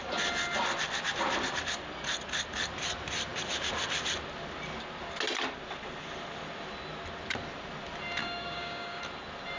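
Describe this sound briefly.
A horse's hoof being worked with farrier's hand tools: a sharp scrape of the hoof knife paring the sole.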